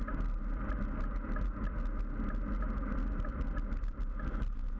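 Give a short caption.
Steady wind rumble on a bike-mounted GoPro's microphone, with tyre and road noise, as a road bike rides along at speed.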